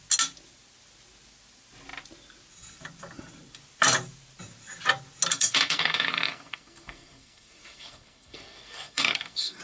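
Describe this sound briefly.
Light metallic clicks and clinks of small hardware, shims and nuts, being handled.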